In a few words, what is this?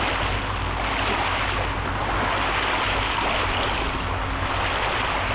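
waves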